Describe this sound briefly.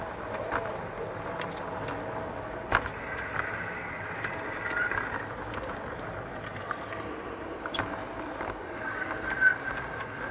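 LGB garden-railway model train running along its track, heard from on board: a steady electric motor whine with irregular clicks of the wheels over the track, and a few brief high squeals.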